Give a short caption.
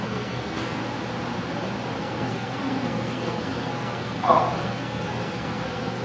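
Hall ambience: a steady low hum under a murmur of distant voices.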